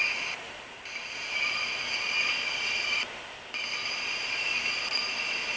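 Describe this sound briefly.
Intermodal freight train rolling through a grade crossing, its wheels squealing with steady high-pitched tones over the rumble of the cars. The sound cuts out briefly several times.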